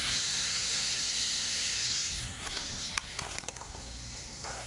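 Smoke bomb hissing loudly as it pours out smoke, the hiss dropping away about two and a half seconds in. A few sharp clicks follow.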